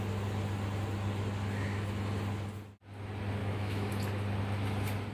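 Steady low electrical hum, the sound cutting out briefly twice, about two and a half seconds in and near the end.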